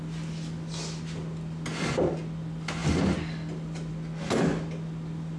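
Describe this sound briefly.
Wooden kitchen cabinet doors and drawers being opened and shut: four bouts of knocks and bumps.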